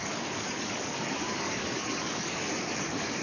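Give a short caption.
Waterfall crashing into a rocky pool, with the stream below it rushing over boulders.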